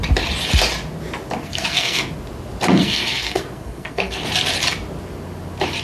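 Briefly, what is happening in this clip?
A hand rubbing and patting the hard plastic dome shell of a touch-sensing robot.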